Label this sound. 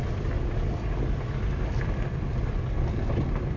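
wind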